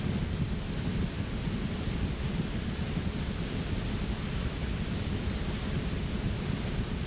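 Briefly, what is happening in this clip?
Steady rushing wind and water noise buffeting the microphone, with a faint steady hum underneath.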